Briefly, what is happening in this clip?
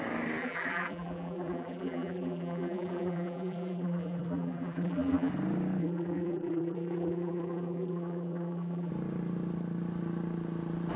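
Boeing 737-800's CFM56-7B turbofan engines at taxi power: a steady whine over a rumble.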